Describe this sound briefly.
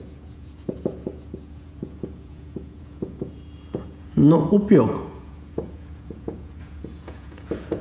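Marker pen writing on a whiteboard: a run of short strokes and scratches as words are written out.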